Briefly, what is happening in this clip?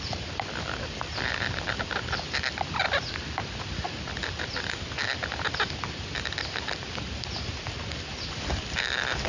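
A flock of parakeets calling: scattered sharp ticks throughout.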